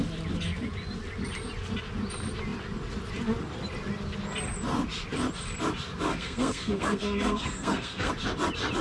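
Honeybees buzzing around an open hive in a steady low hum. From about halfway on comes a run of quick clicks and knocks, several a second.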